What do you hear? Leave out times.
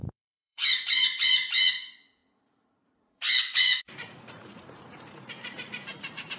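Scarlet macaws calling.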